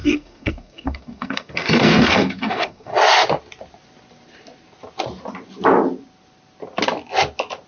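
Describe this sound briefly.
Cardboard toy box being opened and unpacked by hand: cardboard and plastic packaging scraping and sliding.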